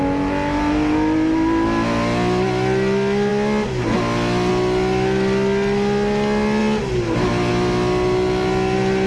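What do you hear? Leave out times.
BMW M1 Procar's straight-six race engine at full throttle, heard from inside the cockpit.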